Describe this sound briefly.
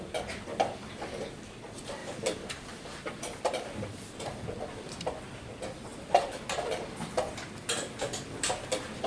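Wooden chess pieces being set down on boards and chess clocks being pressed in a tournament hall: a steady scatter of irregular sharp clicks and knocks from many boards at once.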